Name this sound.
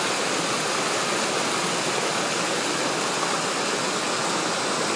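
stream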